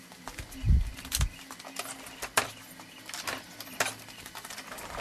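Heavy wooden cabinet of an antique pump organ being swung around on a concrete floor: two heavy low thumps about a second in, then scattered knocks and scrapes as it is shifted.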